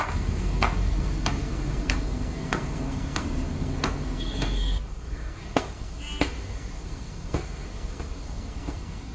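Manual caulking gun clicking in an even rhythm, about one click every half second or so, as its trigger is squeezed again and again to push windshield adhesive out along the frame. A low rumble underneath stops about halfway, and a few short high pings sound.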